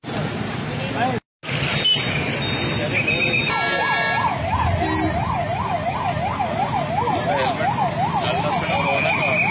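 Emergency vehicle siren sounding a fast rising-and-falling yelp, about two cycles a second, starting about three and a half seconds in, over the rumble of road traffic.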